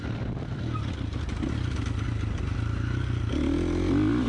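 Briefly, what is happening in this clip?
Motocross bike engine revving hard and backing off over and over, its pitch climbing and dropping with throttle and gear changes.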